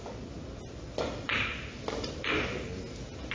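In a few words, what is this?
billiard balls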